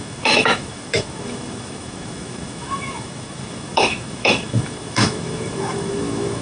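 A few sharp clicks and knocks of hard objects: three soon after the start, then four in quick succession around the middle.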